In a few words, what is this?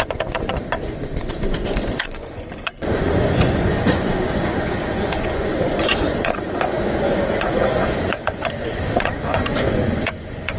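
travel ambience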